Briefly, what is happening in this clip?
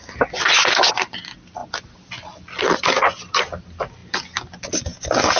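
Paper rustling and crinkling as the pages of a picture book are turned and the book is handled, in three short bouts.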